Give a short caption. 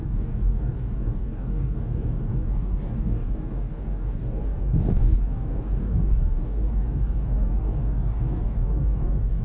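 Steady low road and engine rumble heard from inside a moving car's cabin, with a few brief knocks scattered through it.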